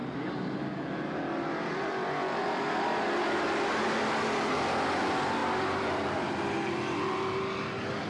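A pack of dirt-track stock cars racing at full throttle, their engines building to a loud peak as the field passes about halfway through, then easing off.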